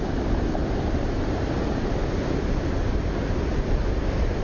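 Ocean surf breaking and washing over a rocky, pebbly shore: a steady rushing with no separate crashes standing out.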